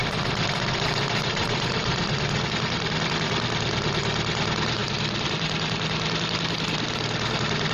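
Small homemade single-cylinder four-stroke overhead-valve gasoline model engine running steadily at a fast firing rate, a loud, dense, even clatter.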